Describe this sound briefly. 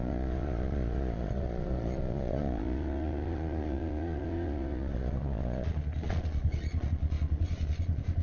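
Polaris RZR side-by-side's engine running under way, its revs rising and falling again and again.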